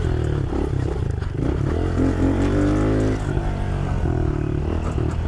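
Mini dirt bike's engine revving as it is ridden, the pitch rising and falling over and over with the throttle.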